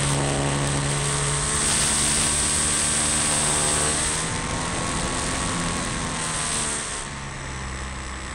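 Motor and propeller of a radio-controlled Piper model plane heard from a camera on board, with wind rushing over the airframe. The motor's pitch glides up and down as the plane dives and climbs, and the sound drops a little about seven seconds in.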